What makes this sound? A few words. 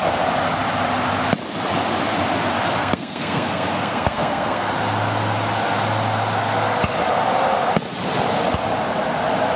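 fireworks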